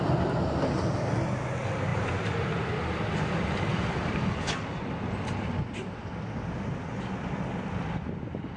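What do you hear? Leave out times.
Street traffic noise with a heritage electric tram running along its street track.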